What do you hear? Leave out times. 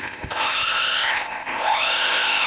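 Electric motor of an RC buggy whining, its pitch rising and falling in repeated arcs as the throttle is worked.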